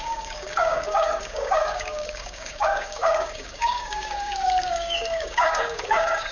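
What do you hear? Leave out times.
Dogs barking again and again, short barks at irregular intervals with some longer calls falling in pitch, over the steady trickle of a small garden pond fountain. The barking is the nuisance barking from a neighbouring dog breeder's premises.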